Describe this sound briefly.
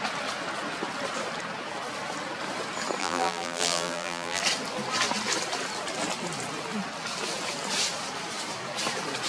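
Outdoor ambience: a steady hiss of background noise with scattered small clicks and rustles and a few brief high chirps.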